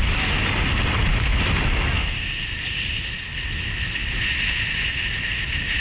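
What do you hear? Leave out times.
A foiling RIB running at speed over the water: wind buffets the microphone and water rushes past, with a steady high whine throughout.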